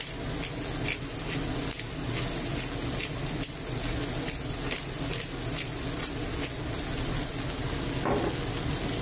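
Chicken breasts and sliced mushrooms sizzling in hot olive oil in a frying pan: a steady hiss with frequent crackling pops.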